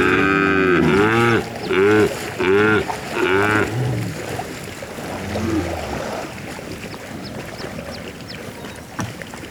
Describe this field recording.
Cattle is drinking and swimming while it’s hot in the desert of Arizona, in the area of Arivaca. Recorded by a Sound Devices MixPre6, With a ORTF Schoeps Setup CCM4 x 2 in a windscreen by Cinela, Sound Ref: AZ210816T001, Recorded on 16th of August 2021, GPS: 31.661166, -111.165792